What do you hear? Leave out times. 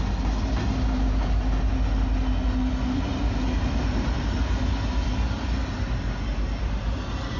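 Several BNSF GE diesel-electric locomotives at the head of an intermodal freight train passing close by, their engines' low rumble growing louder as they approach and go past.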